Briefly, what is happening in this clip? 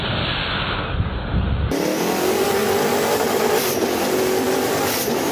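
Sand rail's high-horsepower twin-turbo racing engine running hard as the car drives over the dunes, heard from inside the cockpit.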